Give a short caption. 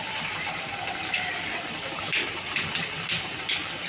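Gram-flour-battered green banana fritters (beguni) deep-frying in hot oil in a karahi: a faint, steady sizzle with scattered crackles and pops.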